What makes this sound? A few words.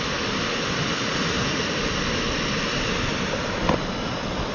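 pouring water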